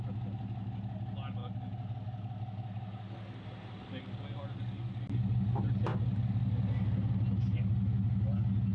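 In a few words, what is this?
car engine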